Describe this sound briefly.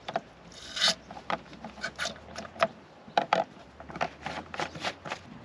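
Irregular scrapes, rubs and knocks from the containers being handled as sheep dip is measured out and mixed into a drum of water: an old tin of dip and a 20-litre drum.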